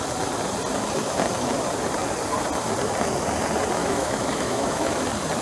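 Steady rushing and splashing of water from the Fountain of the Four Rivers, blended with rain falling on wet stone paving.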